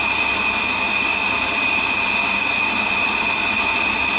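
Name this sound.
washing machine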